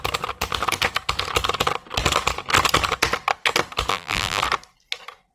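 Fast typing on a Rexus Legionare MX 3.2 mechanical keyboard with clicky blue switches: a dense run of key clicks. It breaks off briefly about four and a half seconds in, then a few more strokes follow.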